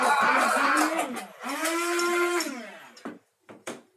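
Men's voices in a loud, wordless drawn-out cheer, ending in one long held low note. Two short knocks follow near the end.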